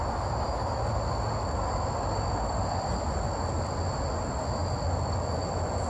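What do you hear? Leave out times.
Steady outdoor insect chorus, a continuous high-pitched chirring that does not let up, over an even low background rumble.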